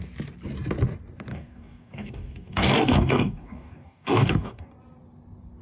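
Handling noise: clicks, taps and rustling close to the phone's microphone, with two louder bursts of rustling about two and a half and four seconds in.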